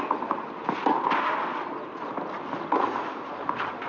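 Tennis rally on a clay court: a ball struck back and forth, with three sharp racket hits about a second and a half apart and smaller ticks between them.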